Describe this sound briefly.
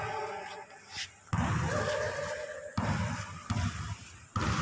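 Basketball bouncing on a concrete court: about half a dozen sharp thuds, irregularly spaced, over players' voices calling out.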